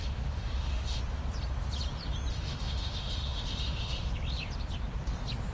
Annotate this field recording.
it's remarkable colder today, and also the frequency of the toad's call is lower and they call less frequent. But frogs seem to be more active, (Sony PCM D50, DPA4060)